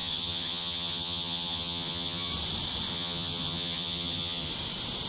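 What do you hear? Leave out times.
Steady, high-pitched chorus of summer insects droning without a break.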